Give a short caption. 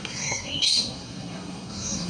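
Small birds chirping.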